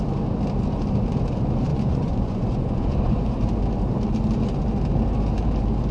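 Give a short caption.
Alfa Romeo 159 2.4's five-cylinder diesel engine running steadily while driving, with an even rush of tyre and road noise, heard from inside the cabin.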